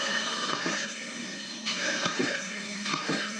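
3D-printed Twig Snake micro-flywheel foam-dart blaster with Honey Badger motors, revving up with a quickly rising whine, firing darts with sharp clicks, and spinning down with a slowly falling whine, three times over.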